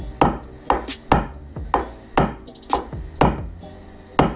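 Hammer blows peening the heads of Torx bearing-keeper screws in a Yamaha YZ426F crankcase: about nine sharp, ringing metal strikes, roughly two a second. The blows roll the edge of each screw head into the case so the screws cannot back out with vibration.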